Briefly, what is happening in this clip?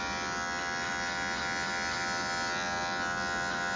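Electric hair clippers with a guard attached, running with a steady, unbroken buzz while cutting short hair on the sides and back of a head.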